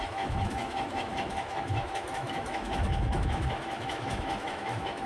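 A small motor running steadily: an even whine with fast, regular ticking. A few low thumps come through, the heaviest about three seconds in.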